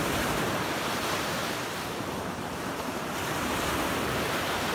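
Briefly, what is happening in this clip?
Small freshwater waves on Lake Michigan breaking and washing up a sandy beach.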